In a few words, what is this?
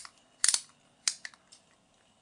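spinning top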